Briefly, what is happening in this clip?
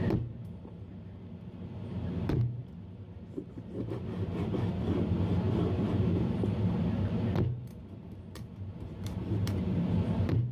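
Meat cleaver chopping raw chicken on a cutting board.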